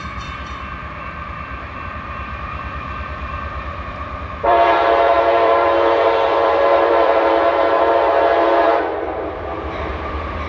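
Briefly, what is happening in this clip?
Diesel locomotives on the line. The first passes close and loud.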